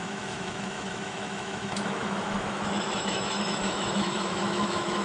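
Kearney & Trecker horizontal milling machine running, its milling cutter taking passes along a Delrin shaft: a steady machine hum, with a sharp click about one and a half seconds in and a higher whine joining about a second later.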